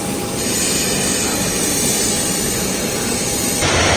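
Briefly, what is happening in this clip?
Jet airliner engine noise on an airport apron.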